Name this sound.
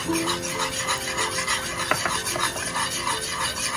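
stirring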